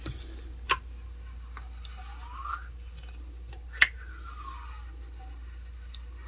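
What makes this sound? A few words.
breaker points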